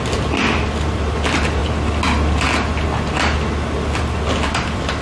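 A hard candy being bitten and crunched between the teeth: one sharp crack about half a second in, then scattered fainter cracks and clicks as it is chewed.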